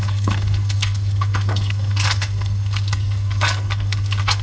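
Batter-coated piece of kisu deep-frying in hot oil in a wok: irregular crackling and popping of tempura batter in oil that is hot enough for tempura, over a steady low hum.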